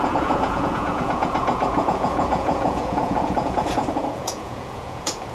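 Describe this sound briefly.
Wood lathe with an out-of-balance holly bowl blank winding down after being switched off.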